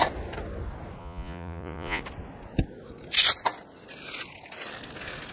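Camp-kitchen handling sounds: a few light knocks and clinks of dishes and utensils set down on a folding table, and a short, louder crinkling rustle about three seconds in as a bunch of fresh coriander is picked up.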